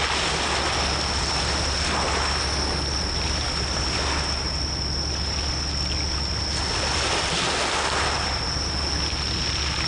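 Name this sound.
waves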